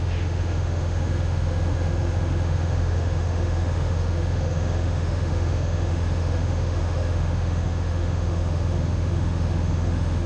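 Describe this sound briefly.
Single-engine light aircraft's engine and propeller droning steadily in cruise, heard inside the cockpit: a loud, unchanging low hum.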